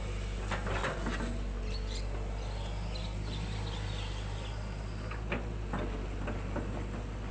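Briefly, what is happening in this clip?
Hitachi 120 excavator's diesel engine running with a steady low drone as it digs mud from a ditch, heard from the operator's cab. Scattered sharp knocks and clanks come from the working arm and bucket, with a higher tone that comes and goes.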